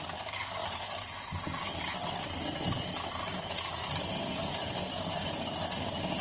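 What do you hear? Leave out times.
Electric hand mixer switching on and running steadily, its wire beaters whisking egg and oil into mayonnaise against the sides of a ceramic bowl.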